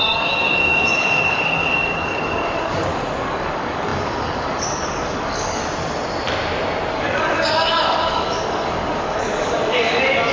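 Indoor basketball game sound: a ball bouncing on the wooden court, brief high squeaks and a held high tone early on, and voices over it all, echoing in a large hall.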